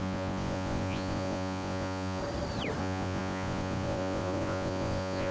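Shepherd's whistle commands to a working sheepdog: a long high whistle held steady that drops sharply at its end, then a shorter one of the same shape about two seconds later.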